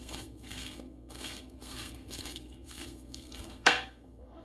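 Silicone spatula stirring a thick, creamy casserole mixture of hash browns, diced ham and sausage in an enamelware roasting pan: soft squishing strokes about twice a second, with one sharp knock about four seconds in.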